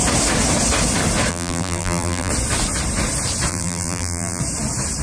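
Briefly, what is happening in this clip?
Hunslet saddle tank steam locomotive working along the line.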